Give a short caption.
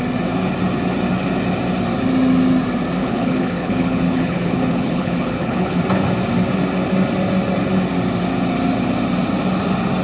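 Kobelco hydraulic excavator's diesel engine running steadily.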